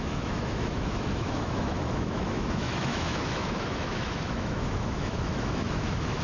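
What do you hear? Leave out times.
Ocean surf washing in and wind buffeting the microphone.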